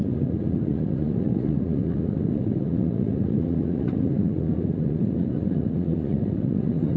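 Steady engine and airflow noise inside the cabin of an Airbus A319 climbing after takeoff, a dense low rumble with no change in level.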